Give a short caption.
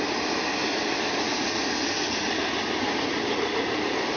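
Double-stack intermodal container cars rolling steadily past, wheels running on the rails.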